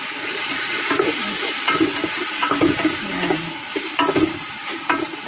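A wooden spoon scrapes around the inside of a large aluminium pot of simmering stew in repeated strokes, roughly one a second, over a steady hiss.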